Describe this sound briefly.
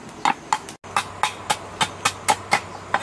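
A cleaver chopping snail shells on a round wooden chopping block.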